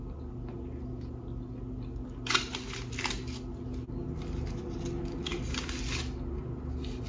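Eating a foil-wrapped burrito: the aluminium foil crinkles in short crackly bursts as it is handled, along with close chewing, over a steady low hum.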